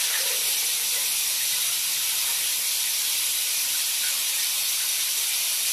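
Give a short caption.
Cold water running steadily from a kitchen tap over a raw whole chicken and into a stainless steel sink and metal colander: an even, unbroken hiss of a chicken being rinsed.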